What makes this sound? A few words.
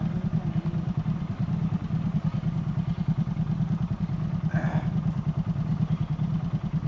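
vehicle engine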